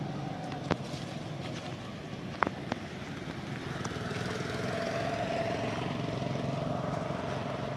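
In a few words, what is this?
vehicle engine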